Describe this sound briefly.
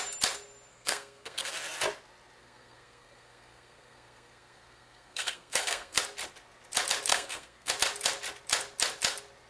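Ward Cartridge AC electric typewriter being typed on: fast runs of sharp key strikes in bursts.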